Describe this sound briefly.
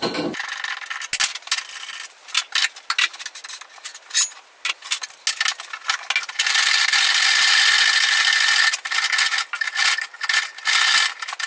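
Metal and wooden parts of a planer-thicknesser being handled while it is converted from jointer to thicknesser.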